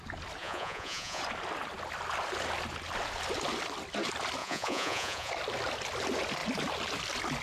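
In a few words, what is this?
water splashing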